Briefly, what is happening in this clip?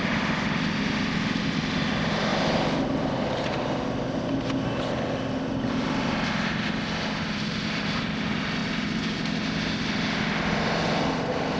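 Takeuchi machine running an FAE forestry mulcher head: a steady engine drone under load, with the rushing noise of the mulcher cutting through brush and debris swelling and easing several times.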